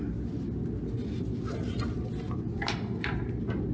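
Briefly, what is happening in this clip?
Papers being leafed through and handled at a table: scattered rustles and short sharp clicks over a steady low hum.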